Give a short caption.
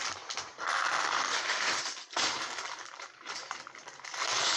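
Plastic Lego pieces and their small packaging being handled: crinkling and rustling in two spells, with small plastic clicks and one sharp click in between.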